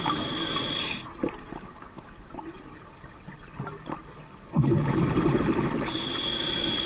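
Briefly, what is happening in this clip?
Scuba diver breathing through a regulator underwater.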